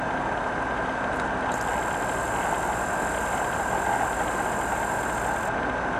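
Steady background hum and hiss with a faint constant whistle; a fainter high whine comes in about one and a half seconds in and stops about five and a half seconds in.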